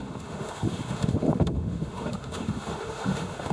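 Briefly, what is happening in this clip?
Choppy water slapping and splashing against a plastic kayak's hull, with wind buffeting the microphone.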